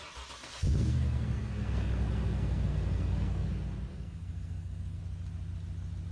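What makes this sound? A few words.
truck engine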